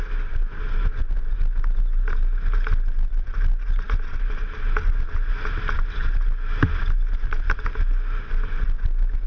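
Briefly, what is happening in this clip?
Downhill mountain bike ridden fast on a rough dirt and rock trail.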